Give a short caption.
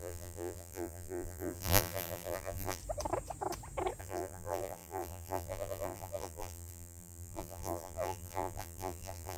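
Birds' beaks pecking at seed in a plastic feeder container on a wooden stump: faint, rapid, irregular tapping and scratching.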